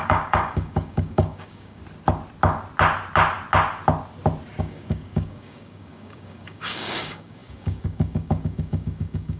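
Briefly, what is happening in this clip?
Pilot Parallel pen's plastic nib section tapped against a cloth-covered tabletop to knock leftover rinse water out of the nib.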